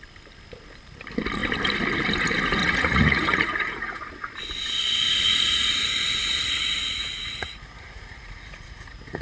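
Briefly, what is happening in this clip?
Scuba diver breathing through a regulator underwater.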